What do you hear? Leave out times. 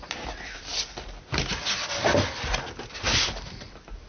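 Foam board panels being folded and handled on a wooden table: several short swishes and scrapes of board against board and table.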